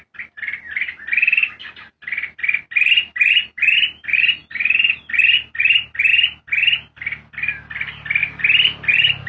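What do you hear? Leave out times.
Black-crested bulbul singing.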